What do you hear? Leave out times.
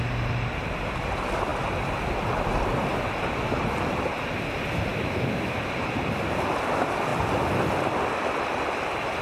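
Ocean waves washing on a beach.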